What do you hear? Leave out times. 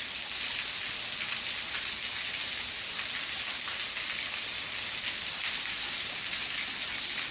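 Steady hiss of shallow flowing water, with faint scattered crunching clicks as an Asian small-clawed otter chews a frog.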